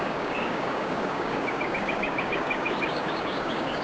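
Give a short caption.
Birds chirping in short quick series a few times, over a steady outdoor background hiss.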